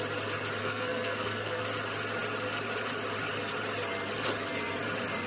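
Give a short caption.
Engine of an LPD388N-K backhoe loader running with a steady low drone and mechanical clatter.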